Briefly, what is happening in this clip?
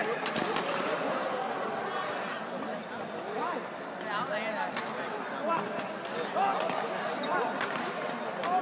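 Badminton rally.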